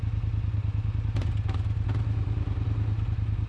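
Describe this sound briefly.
ATV engine running steadily under way on a rough dirt trail, its pitch shifting a little at times, with scattered knocks and clatter from the machine over the rocky ground.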